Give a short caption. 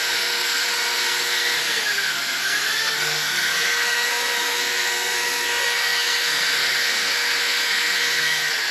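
Handheld electric drill with a masonry bit boring into a tiled wall, drilling the fixing holes for a washbasin.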